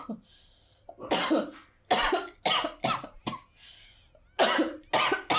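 A woman coughing in a fit of about ten harsh coughs, in three bouts with short pauses between them. It is the coughing of a woman whose health is failing.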